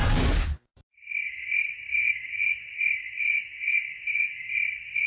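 A short whoosh sweep, then from about a second in crickets chirping steadily in even pulses about twice a second.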